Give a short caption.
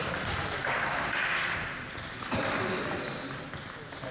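Table tennis ball clicking off the table and bats: a series of sharp, irregularly spaced clicks over the murmur of voices.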